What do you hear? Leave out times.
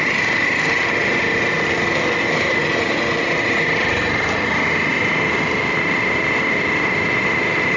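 A small electric motor runs steadily with a high whine throughout.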